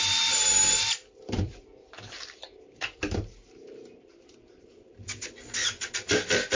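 Cordless drill running for about a second and a half as it drives a screw into the pine chair frame, then stopping. Near the end, a quick run of clicks and rattles as the bit in the drill's chuck is handled.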